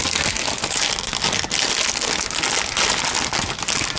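Paper packet of Hastings piston rings crinkling and rustling as it is handled and opened, in irregular crackles.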